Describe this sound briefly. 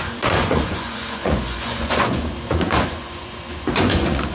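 Idling New Way rear-loader garbage truck with its hydraulic cart lifters tipping plastic carts into the hopper: a steady engine hum under repeated bangs and clatter of carts and falling trash.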